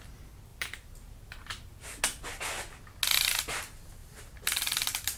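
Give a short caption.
Long ratchet-head wrench tightening a cylinder head bolt on a VR6 engine: three short bursts of rapid ratchet clicking on the back-strokes, with separate single clicks and taps between them.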